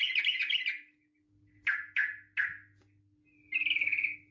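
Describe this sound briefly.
Yellow-vented bulbul (trucukan) singing in repeated bursts.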